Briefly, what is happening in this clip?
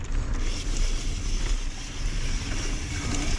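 Mountain bike descending a dirt and gravel trail at speed: tyres rolling and crunching over the surface, with a few knocks from bumps, under steady wind rush on the microphone.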